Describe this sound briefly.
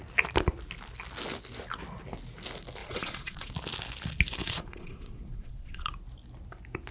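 A person biting and chewing sweet bread: a continuous, irregular run of small mouth clicks and chewing noises.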